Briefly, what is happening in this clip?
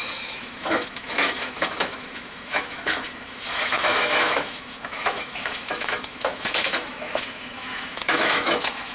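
A chimney inspection camera scraping and knocking against the flue walls as it is lowered, giving irregular clicks and rubbing over a constant hiss and hum.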